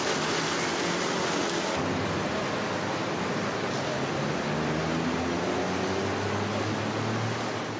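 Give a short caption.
Steady rush of fountain water falling and splashing.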